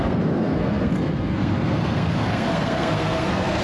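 Loud steady outdoor rumble: wind buffeting the microphone over the noise of lorries nearby, with a faint steady tone in the second half.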